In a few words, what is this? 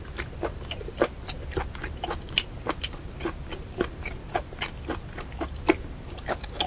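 chewing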